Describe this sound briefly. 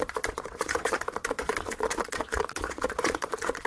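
Steady, fast typing on a NiZ X99 Pro electro-capacitive keyboard with PBT keycaps: a dense, continuous stream of key strokes.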